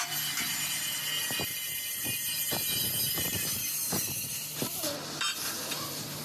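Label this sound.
cutting torch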